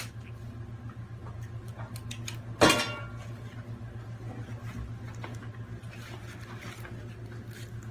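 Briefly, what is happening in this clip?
Scuba gear being handled: about five scattered sharp clicks and clinks from buckles, clips and fittings on a buoyancy compensator, one with a short ring, over a steady low hum.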